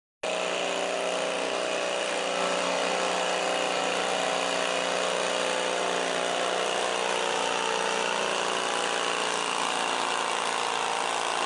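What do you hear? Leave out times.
Stock altered garden tractor engine running steadily at high revs under load as it pulls a 1,000 lb stoneboat.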